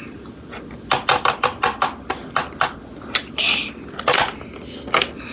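Quick run of light, sharp clicks and taps from small plastic dollhouse toys being handled and set down, a figure placed on a toy chair at a toy desk, with a louder clatter about four seconds in.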